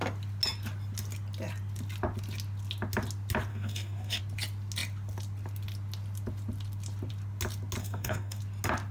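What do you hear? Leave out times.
A metal fork clinking and scraping against a ceramic bowl at irregular intervals as it mashes and mixes softened butter with herbs and pepper, over a steady low hum.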